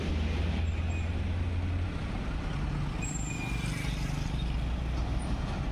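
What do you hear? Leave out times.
Road traffic passing close by: cars, a light truck and motorcycles driving past one after another with their engines running, the low engine sound shifting as each vehicle comes and goes.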